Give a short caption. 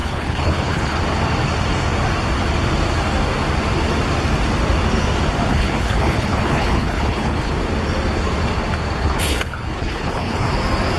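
Intercity coach's diesel engine running as the coach manoeuvres slowly at low speed.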